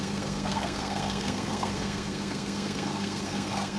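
Water from the aquarium's drain pipe pouring steadily into the sump filter and splashing onto the filter floss, a continuous trickling rush. A low steady hum runs underneath.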